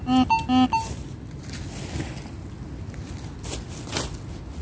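A rhythmic run of pitched tones stops about a second in; then rustling of dry leaf litter, with two sharper rustles near the end.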